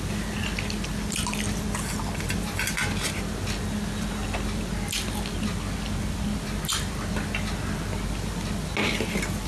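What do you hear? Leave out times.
A man eating rice and shoil fish curry with his fingers from a steel plate: fingers mixing and squishing the food, with chewing and wet mouth sounds.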